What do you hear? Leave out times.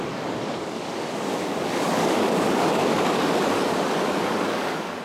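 Sea surf on a sandy beach: waves breaking and washing in. There are two swells.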